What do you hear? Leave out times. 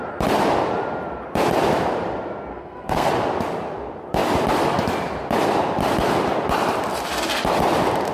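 Fireworks going off in quick succession.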